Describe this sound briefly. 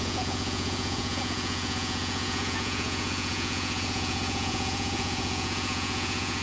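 Sawmill band saw running steadily while a teak board is fed through the blade: a loud, low droning hum with a fast, even pulse and a hiss of cutting above it. The uploader says the saw feels blunt in this very hard teak.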